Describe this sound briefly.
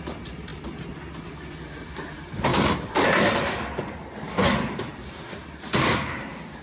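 Corrugated galvanized steel decking sheets clanging and scraping as they are lifted by hand off a stack.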